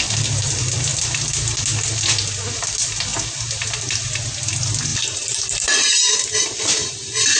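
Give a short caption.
Dried danggit (rabbitfish) frying in oil in a steel wok: a steady sizzle, with a utensil scraping and clinking against the wok in bunches of short strokes as the fish is turned.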